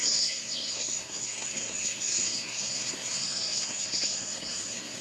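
Small birds chirping continuously at high pitch as background ambience, with a thin steady high tone running underneath.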